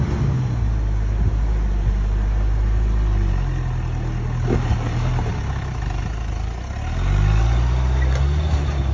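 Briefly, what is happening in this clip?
Vintage Willys flat-fender Jeep's four-cylinder engine running and revving up and down as it climbs a rock obstacle.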